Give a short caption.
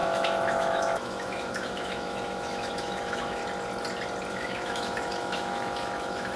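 Small homemade 7.2-volt DC water pump of a tabletop fountain running with a steady, several-toned whine.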